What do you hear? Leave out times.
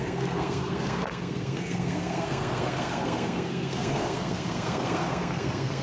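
Wind on the microphone and small lake waves lapping at the shore, with a low steady hum that fades in and out like a distant motorboat.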